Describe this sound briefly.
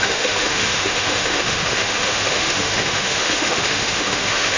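Shallow stream running over stones between shelves of ice, a steady trickling flow of water.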